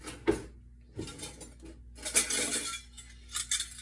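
Kitchen utensils and a metal measuring cup knocking and clinking, with a sharp knock about half a second in and another just after a second, then a stretch of rustling and small clatters.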